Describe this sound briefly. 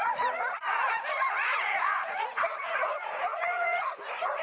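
A pack of Kamchatka sled dogs calling all at once, many short rising-and-falling yelps and whines overlapping without a pause.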